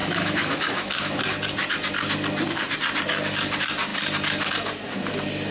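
Scissors snipping through folded paper in a quick run of short cuts, thinning out near the end, over a steady low hum.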